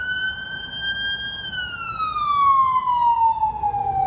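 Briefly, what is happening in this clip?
Emergency vehicle sirens going past in turn: an ambulance siren wailing up and down.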